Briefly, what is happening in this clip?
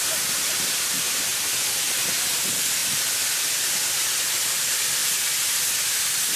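MÁV Class 424 steam locomotive venting steam in a loud, steady hiss, with faint crowd voices behind it.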